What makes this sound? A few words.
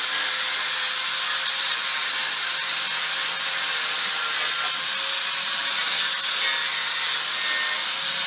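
angle grinder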